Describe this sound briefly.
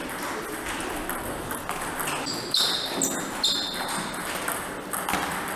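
Table tennis balls clicking off tables and bats, with a few sharp ringing pings.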